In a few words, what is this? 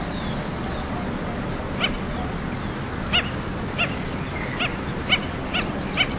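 stilt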